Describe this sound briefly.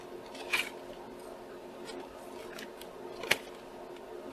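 Paper wall-calendar pages being turned and handled.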